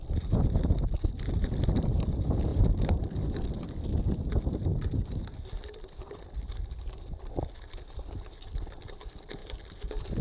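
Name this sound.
wind noise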